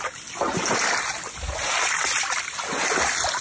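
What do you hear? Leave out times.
Footsteps wading through shallow swamp water.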